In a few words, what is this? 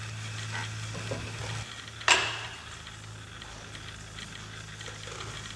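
metal tap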